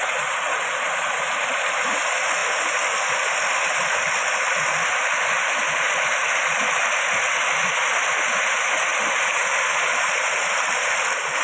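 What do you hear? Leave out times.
Small waterfall spilling into a shallow rocky stream: a steady rush of falling and running water.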